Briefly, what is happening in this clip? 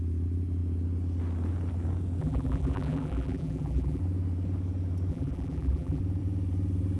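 Harley-Davidson V-Rod's 1250 cc liquid-cooled V-twin engine running steadily under way, heard from the rider's seat.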